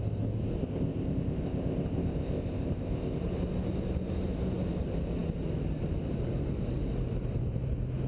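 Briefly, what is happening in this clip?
Car engine running hard at speed, its note rising and falling, under a steady loud rush of wind and road noise.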